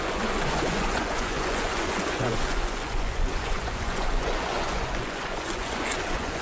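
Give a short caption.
Sea surf washing over shoreline rocks in a steady hiss, with a low wind rumble on the microphone.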